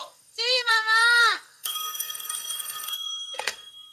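A drawn-out vocal exclamation, then a telephone's bell ringing once for about a second and a half with a fast trill. A sharp clack follows as the handset is lifted, and the bell's ring dies away after it.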